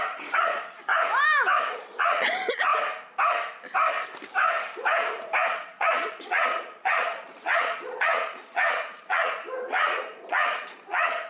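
Wire fox terrier barking in a rapid, steady run of about two barks a second: protective barking, the dog guarding at the pool edge against a swimmer in the water.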